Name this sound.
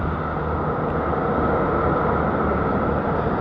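road traffic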